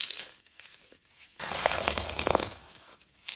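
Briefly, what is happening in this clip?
Baked floral foam crushed and crumbled between the fingers: dry crunching and crackling in irregular bursts, some long and some short.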